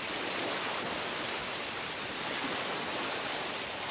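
Small sea waves washing and breaking over low rocks at the water's edge, a steady surf wash.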